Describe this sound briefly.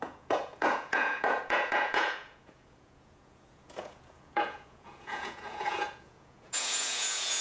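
Angle grinder grinding the paint off the top edge of a steel cylinder.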